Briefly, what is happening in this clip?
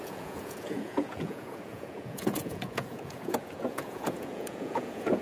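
Choppy sea water slapping against the hull of a small wooden boat, with scattered knocks and clicks.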